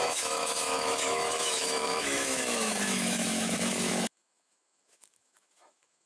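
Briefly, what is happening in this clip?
Backpack brush cutter engine running at high revs while cutting grass.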